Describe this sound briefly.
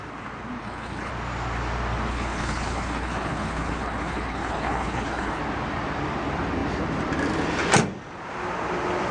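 2000 Ford F-150's 5.4-liter Triton V8 idling steadily.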